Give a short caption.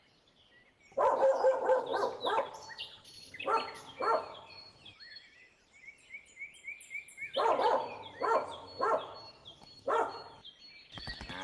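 Cattle mooing, a string of long calls.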